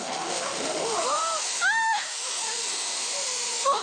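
Hibachi griddle sizzling with a loud, rising hiss as liquid hits the hot steel, building from about a second in. The griddle flares up into tall flames near the end. A few short voices call out over the hiss.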